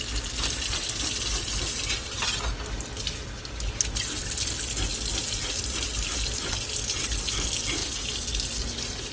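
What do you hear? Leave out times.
Kitchen sink faucet running steadily, its stream splashing over a whole striped bass as it is rinsed, with a few short knocks and scrapes as the fish is handled.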